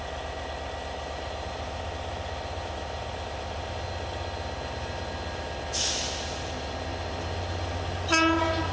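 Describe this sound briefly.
A diesel locomotive idling steadily.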